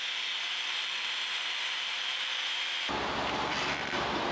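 Corded angle grinder grinding on the steel end of a seized front J-arm pivot: a steady, high, hissing whine, changing about three seconds in to a rougher, lower grinding sound.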